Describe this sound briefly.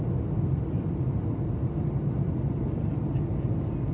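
Jet airliner cabin noise on approach: a steady low rush of engines and airflow over the extended flaps, with a faint steady hum.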